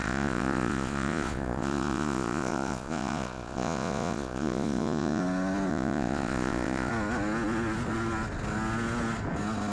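Enduro dirt bike engine under way, its note rising and falling with the throttle. It dips sharply twice about three to four seconds in, then holds steadier.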